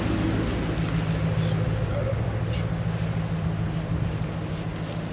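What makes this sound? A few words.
vehicle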